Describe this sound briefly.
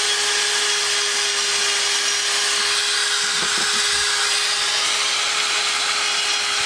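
A few sharp chisel taps on wood.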